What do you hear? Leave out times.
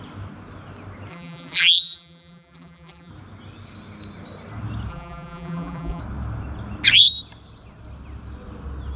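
Wild birds calling at a backyard feeder.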